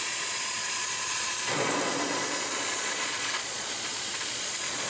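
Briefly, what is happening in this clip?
Fiber laser tube cutting machine cutting steel channel: a steady hiss from the cutting head's gas jet and spraying sparks.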